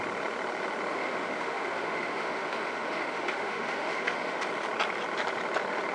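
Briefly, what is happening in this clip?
Radio-controlled model coast guard boat running steadily on the water, a constant motor hum with a steady whine.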